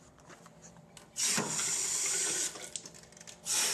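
Bathroom sink faucet turned on and off: water rushes from the tap into the basin for about a second and a half, stops, then starts again near the end.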